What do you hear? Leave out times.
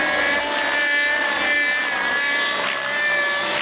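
Compass 3D Plus 50-size nitro RC helicopter flying aerobatics: its two-stroke glow engine and rotors run loud and continuously, the pitch bending up and down as it is thrown through manoeuvres.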